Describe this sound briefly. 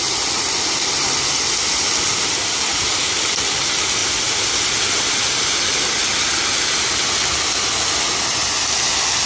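Water spurting from a jet and splashing down close by: a steady rushing hiss.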